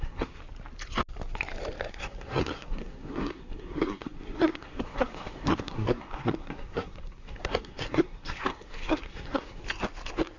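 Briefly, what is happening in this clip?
Close-miked chewing of frozen matcha-powder ice: a dense, continuous run of crisp crackling crunches as the ice breaks between the teeth.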